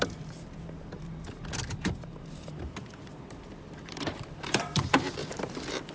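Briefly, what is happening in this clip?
Metallic clicking and jangling rattles in two spells, as a long iguana-catching pole is handled and pushed out at a car's open window.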